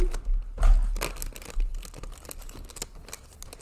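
Paper and plastic packaging rustling, crinkling and tearing in irregular crackles as punch-out sticker sheets are taken out of a stationery kit.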